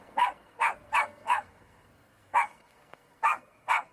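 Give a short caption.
Small fluffy black dog barking: about two dozen short barks, singly and in quick runs of two or three, at irregular gaps.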